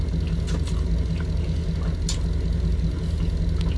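Truck engine idling steadily as a low hum inside the cab, with a few faint clicks of chewing.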